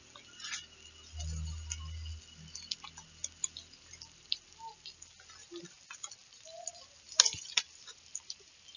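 Scattered light ticks and crackles from a stick fire in a clay stove under an iron wok of frying onions, with two louder sharp cracks about seven seconds in as dry sticks are pushed into the fire. A low hum lasts about a second from a second in.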